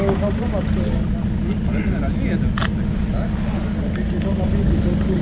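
A motor running steadily with a low, rapidly pulsing drone, under faint voices. A single sharp click about two and a half seconds in.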